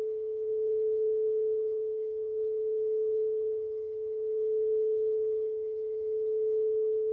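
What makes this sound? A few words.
singing bowl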